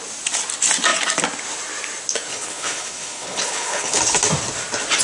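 Handling noise from a handheld camera being moved: scattered light clicks and knocks over faint room noise.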